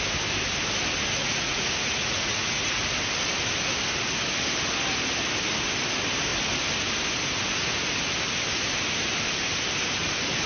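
A huge roost of European starlings chattering all at once, the calls merging into a steady, high hiss-like din.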